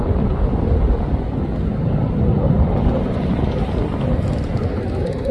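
Fighter jet flying overhead: a steady low engine rumble.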